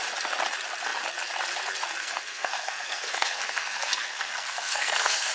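Mountain bike tyres rolling fast over a dry, leaf-covered forest dirt trail: a steady crackling hiss thick with small clicks and rattles, a little louder near the end.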